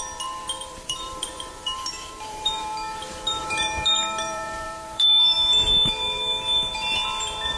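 Singing bowls ringing on with long held tones, while many small bright chime tones tinkle over them one after another. One sharper, higher strike just after five seconds rings on as a single clear tone.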